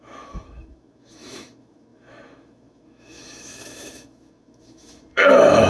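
A man breathing hard through a mouth burning from extremely hot sauce: several short breaths, then one loud, forceful exhale near the end.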